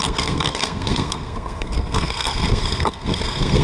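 Close rustling and crackling of dry pine litter, twigs and clothing as a person shifts while sitting on the forest floor, with a run of sharp irregular clicks in the first second or so and soft thumps after.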